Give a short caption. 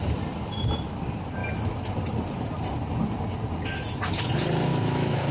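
Vehicle engine and road noise heard from inside the cab as it drives slowly.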